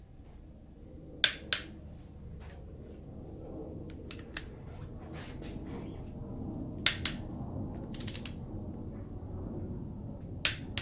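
Torque wrench clicking as VR6 cylinder head bolts are pulled up to 80 ft-lb: three sharp double clicks a few seconds apart, each marking a bolt reaching torque. Lighter ticks come in between as the wrench is moved on to the next bolt.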